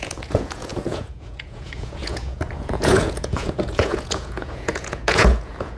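Cardboard box being torn open by hand: packing tape and cardboard flaps ripping and crinkling in short bursts, with a thump near the end.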